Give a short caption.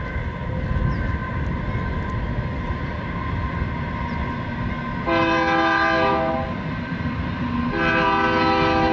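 Train horn sounding over the steady rumble of a passing train.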